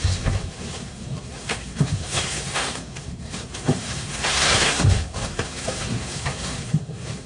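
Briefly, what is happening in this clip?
A large plastic protective bag rustling and crinkling as it is handled around a heavy boxed appliance, with a few dull knocks.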